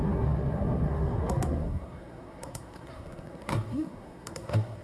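Laptop keyboard and trackpad clicks, a handful of short separate taps with a couple of soft thumps among them. A low steady background sound cuts off about one and a half seconds in.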